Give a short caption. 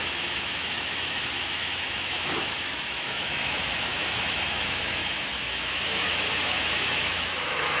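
Textile mill machinery running steadily, a yarn warping machine winding yarn onto its large drum: a constant hum and hiss, with a few sharp clacks scattered through.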